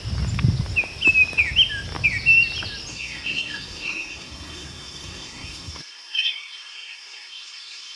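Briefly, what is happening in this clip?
Forest ambience of small songbirds chirping and calling over and over.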